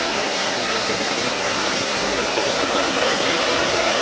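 3-speed box fan running on its highest setting, pulling air through a 20x20 furnace filter: a steady rush of air with a low hum.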